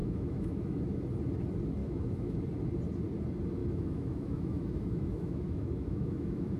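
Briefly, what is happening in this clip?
Steady in-flight cabin noise of a Boeing 737-800: a low, even rumble of engines and airflow.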